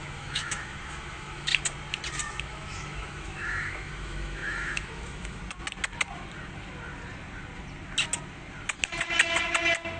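A kitten mewing in a few short, high calls, among scattered sharp clicks.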